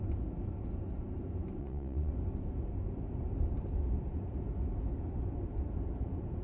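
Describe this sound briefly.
Steady road and tyre noise inside a moving car's cabin, a low rumble throughout.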